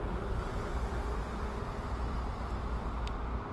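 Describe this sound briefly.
Amtrak Cascades Talgo passenger trainset passing at speed.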